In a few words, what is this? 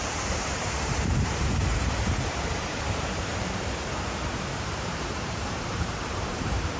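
noise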